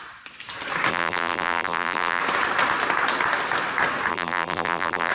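Audience applauding: it starts abruptly and builds within about a second into steady, dense clapping.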